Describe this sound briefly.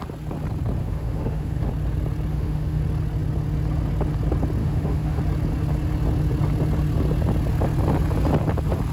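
Cessna O-1G Bird Dog's six-cylinder air-cooled Continental engine and propeller running steadily at low power, heard from inside the cockpit during a ground run on grass.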